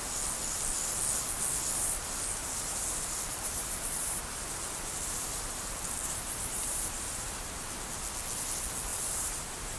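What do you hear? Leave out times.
Steady, even hiss of noise filling the whole range.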